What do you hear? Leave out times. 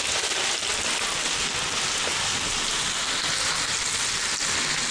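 Battered fritters deep-frying in hot oil in a large two-handled wok: a steady sizzle with scattered small pops.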